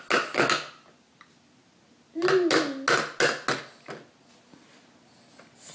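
A spoon clicking and tapping against a plastic bowl: a quick run of four or five sharp taps, then three more about three seconds in. A toddler makes a short wordless vocal sound between them.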